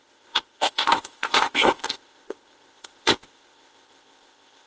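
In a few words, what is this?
metal roof panel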